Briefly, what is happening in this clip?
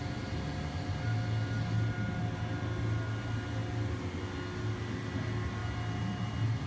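Brown & Sharpe coordinate measuring machine running a scanning probe around the bore of an aluminum ring: a steady low hum that swells and eases in stretches as the axes move, with faint steady whines above it.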